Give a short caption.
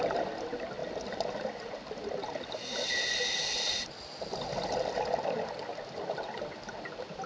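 Scuba regulator breathing heard underwater.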